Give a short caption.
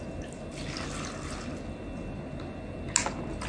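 Vinegar-and-salt brine trickling from a glass pitcher into a tall glass jar of mixed vegetables as the jar is filled for pickling, with a few light clicks along the way.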